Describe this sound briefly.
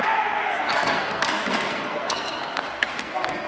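Ball hockey play on a gym's hardwood floor: repeated sharp clacks of sticks against the ball, each other and the floor, with short high sneaker squeaks and players shouting, echoing in the hall.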